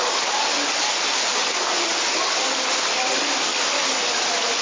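Small pond fountain jetting water up and splashing back into the pool: a steady splashing hiss.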